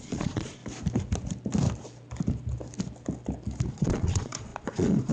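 Handling noise from a camera being shaken and jostled by hand: irregular knocks and thumps with rubbing against the microphone, the loudest thump about four seconds in.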